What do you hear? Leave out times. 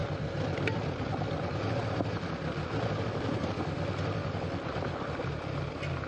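Honda CB500X's parallel-twin engine running steadily while the bike is ridden, under a constant rush of wind and road noise.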